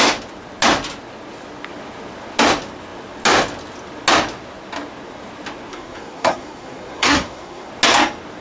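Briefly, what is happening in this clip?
Claw hammer striking a junk stereo over and over: some two dozen sharp blows at irregular intervals, now and then in quick pairs, each with a brief rattling ring.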